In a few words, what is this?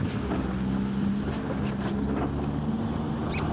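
engine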